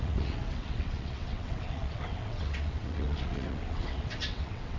呂厝拱鋒宮, Jinsha Township - In front of the temple
Birds singing, In front of the temple
Zoom H2n MS+XY